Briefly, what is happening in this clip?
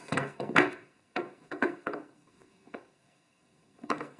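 Hand crimping tool squeezed shut on an RJ45 modular plug, pressing its pins and cord holder into the wires.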